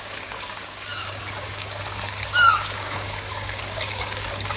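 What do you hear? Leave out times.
Water trickling steadily in a garden koi pond, with short chirps scattered through it.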